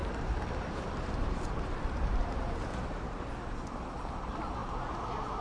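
City crowd ambience: a steady wash of indistinct voices mixed with road traffic over a low rumble.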